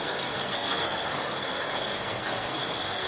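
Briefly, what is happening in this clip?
Milk bottle filling line running: a steady mechanical clatter full of small ticks, under a steady high whine.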